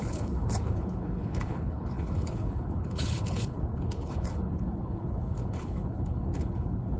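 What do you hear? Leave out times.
Scattered short scrapes and rustles over a steady low rumble, as gloved hands and shoes shift on concrete while a person turns between plank positions.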